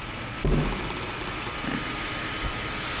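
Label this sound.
clicks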